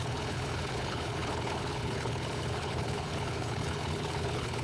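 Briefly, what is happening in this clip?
An old steel-wheeled tractor engine runs steadily under load, driving a belt-powered saw that is cutting boards. The saw and belt hum continuously over the engine's low rumble, with no pause.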